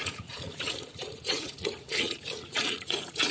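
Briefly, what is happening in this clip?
Cow being milked by hand.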